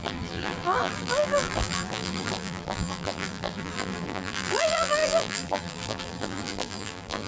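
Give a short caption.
Footsteps of a person walking quickly on hard floor and pavement, many small clicks.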